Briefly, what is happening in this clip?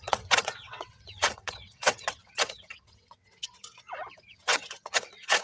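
Young grey francolins (dakhni teetar) calling in runs of short, sharp clucks and chirps.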